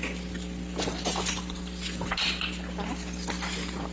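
Low courtroom room sound: a steady electrical hum with scattered soft knocks and rustles as copies of an exhibit are handed out.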